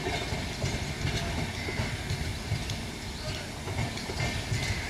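Rajdhani Express coaches pulling away, their wheels clattering over rail joints in irregular knocks over a steady low rumble.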